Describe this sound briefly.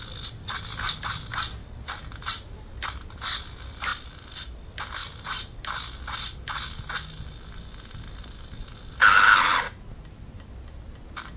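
Sharp clicks and taps from hands handling a small RC car and its transmitter, about twenty of them in quick succession.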